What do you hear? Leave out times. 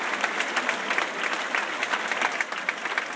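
A large theatre audience applauding, with dense, steady clapping.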